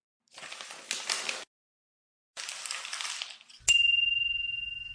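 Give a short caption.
Two short hissing swishes.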